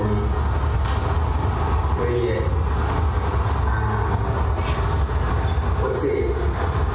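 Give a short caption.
Indistinct voices over a steady, loud low rumble, as through a hall's PA system.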